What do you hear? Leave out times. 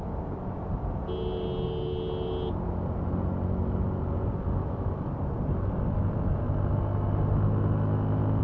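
Motorcycle engine running at steady cruising speed under the rider, with road and wind noise.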